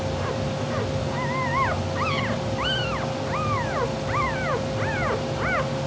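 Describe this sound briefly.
Newborn English bulldog puppies whimpering and squeaking.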